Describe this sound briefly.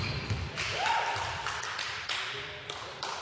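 Volleyball rally in a large, echoing sports hall: about four sharp hits of the ball, each ringing on in the hall, with short high shoe squeaks on the wooden court between them.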